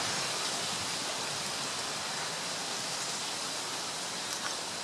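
Steady, even hiss of outdoor background noise, with a couple of faint taps near the end.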